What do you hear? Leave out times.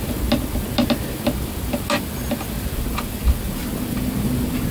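Small irregular clicks and taps of a screwdriver working on a netbook's screws and plastic casing during disassembly.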